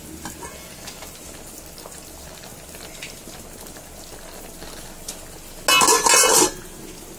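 Stainless steel lid set down on a steel cooking pot: a short cluster of metal clinks and rattles about six seconds in.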